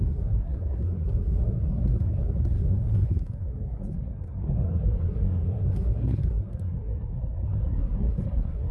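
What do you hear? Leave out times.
Steady low rumble of a car in motion, heard from inside the cabin.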